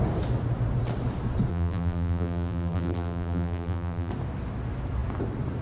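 Steady rumbling room noise with a low hum, and a few light knocks of footsteps as people walk across the chancel.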